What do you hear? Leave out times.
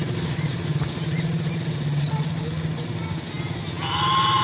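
An engine running steadily with a low hum.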